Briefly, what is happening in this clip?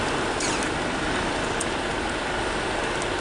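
Frozen takoyaki sizzling in a small frying pan over a canister gas stove: a steady hiss with scattered fine crackles from the oil.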